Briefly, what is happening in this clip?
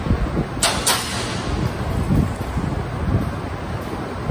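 Metal clinks of a wrench working the last mounting bolt off a diesel engine's turbocharger.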